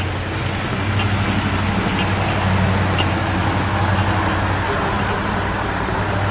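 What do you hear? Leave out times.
A motor vehicle's engine running steadily with a low hum at the street intersection.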